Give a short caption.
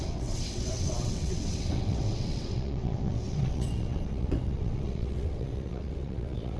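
MTR K-Train metro car running through a tunnel, heard from inside the car: a steady low rumble of wheels and running gear.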